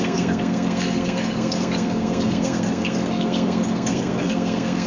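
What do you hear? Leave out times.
Tap water running and splashing onto a lit LED sign panel in a steel sink, with scattered drips and a steady hum underneath.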